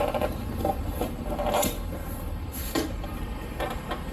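Motorcycle side cover being pushed onto its mounts, its three pegs pressing into rubber grommets: a few soft knocks and clicks, the two clearest about two and three seconds in, over a low steady hum.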